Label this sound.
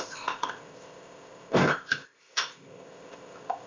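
clicks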